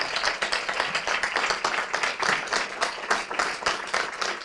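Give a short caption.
Audience applauding.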